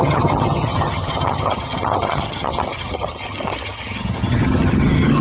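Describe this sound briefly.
Motorcycle engines running on the move, led by the low, steady beat of a Royal Enfield single-cylinder engine that swells and eases with the throttle.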